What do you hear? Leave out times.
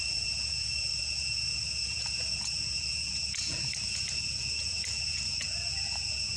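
Insects trilling steadily at a high pitch, with a few sharp clicks or taps scattered through.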